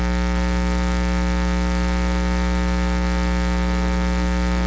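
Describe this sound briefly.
Steady electrical mains hum and buzz with many overtones, unchanging in level throughout.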